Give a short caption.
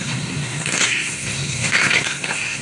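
Marble run machine running.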